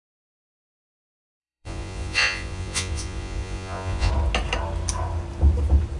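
Silent for about two seconds, then kitchen scissors snipping through grilled squid on a plate, held down with tongs: a run of sharp metal clicks and clinks against the plate, the loudest one just after the sound comes in, over a faint steady hum.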